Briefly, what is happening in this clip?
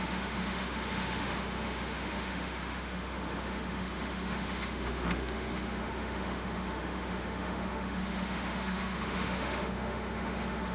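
Small engine running steadily as it drives a pitman-arm firewood splitter, with a few sharp cracks and knocks as rounds of wood are split.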